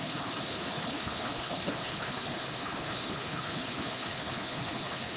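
Kitchen tap running steadily over quinoa in a fine-mesh strainer as the grain is rinsed.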